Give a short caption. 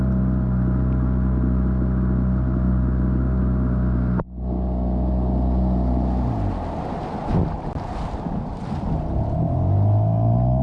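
Yamaha 5 outboard motor running steadily at high throttle.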